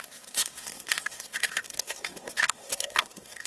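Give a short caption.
Handling noise from gear being taken out of a hard motorcycle saddlebag: rustling and crinkling of a fabric bag liner and its contents, with scattered small clicks and knocks.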